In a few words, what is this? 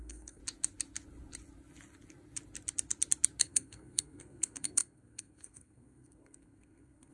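tool parts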